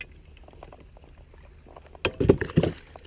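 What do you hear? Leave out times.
A bass being landed with a net beside a canoe: light wind and small knocks and clicks against the boat.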